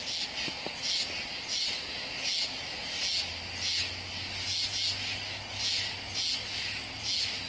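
Night insects chirping in a steady rhythm, about two short high chirps a second, some coming in close pairs.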